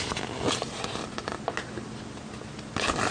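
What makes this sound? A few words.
packaging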